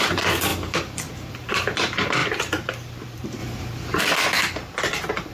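Plastic Hello Panda biscuit pouch crinkling and crackling as it is handled and tugged at the top, in several short bursts of crackles, strongest at the start and about four seconds in.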